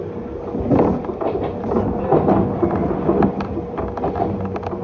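Electric commuter train running along the track, heard from the front cab: a continuous low rumble with a steady hum, broken by irregular knocks and clacks as the wheels pass over rail joints.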